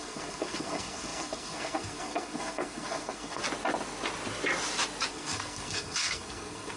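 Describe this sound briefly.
Hand screwdriver driving small screws into wooden trim: scattered faint clicks and creaks.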